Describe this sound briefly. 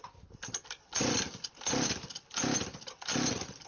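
Pocket bike's small two-stroke engine being pull-started: three bouts of rapid cranking on the recoil starter with pauses between them.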